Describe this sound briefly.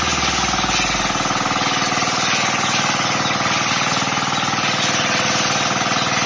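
Small engine-driven water pump running steadily, with water spraying from its hose.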